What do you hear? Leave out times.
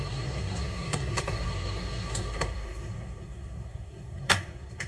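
Small clicks and knocks of a screwdriver and laptop hinge parts being handled on a workbench.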